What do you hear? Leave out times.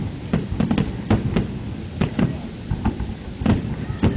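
Fireworks display.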